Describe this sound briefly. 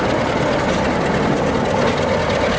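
Class 47 diesel locomotive and its train of coaches passing slowly, wheels running on the rails and the locomotive's Sulzer V12 diesel engine running.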